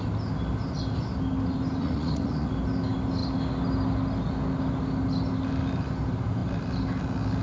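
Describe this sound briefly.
A steady low mechanical hum.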